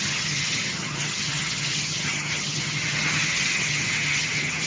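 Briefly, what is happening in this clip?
Steady hiss of water from a garden hose spray nozzle beating on a plant's root ball and a glass table top, washing potting soil off the roots.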